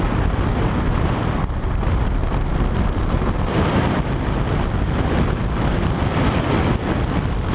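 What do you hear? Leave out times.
Steady wind rush buffeting the camera's microphone, mixed with road and tyre noise from a car driving along.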